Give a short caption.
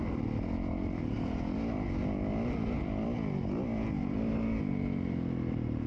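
Dirt bike engine running under load as it is ridden, the revs rising and falling continually.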